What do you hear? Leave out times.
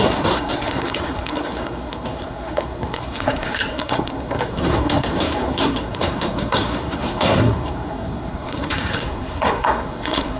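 Wooden chopsticks clicking and knocking against a toaster and a plate as toast is lifted out and set down. Scattered sharp clicks throughout.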